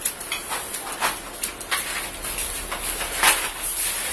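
Hairdressing scissors snipping through the ends of long hair in a series of sharp, irregularly spaced snips.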